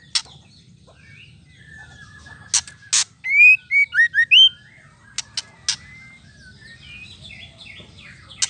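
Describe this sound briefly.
White-rumped shama calling: bursts of short rising whistled notes mixed with sharp dry ticks.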